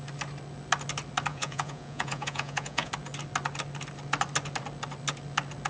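Amiga 1000 keyboard being typed on at an unhurried, uneven pace: a run of separate key clicks over a low steady hum, followed near the end by a short, louder rush of noise.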